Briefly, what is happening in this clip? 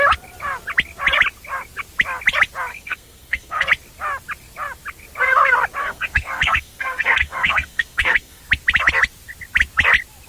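Quail calling again and again: a quick run of short, sharp notes with short gaps, some notes held briefly. This is the call type known as the 'wong wong' call.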